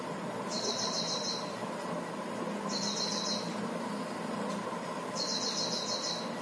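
A bird calling from outside: three short, high-pitched trilled chirps, each a quick run of about eight pulses lasting under a second, repeated roughly every two and a half seconds over a faint steady background hum.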